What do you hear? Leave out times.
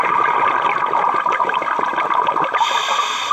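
Scuba diver breathing through a regulator underwater.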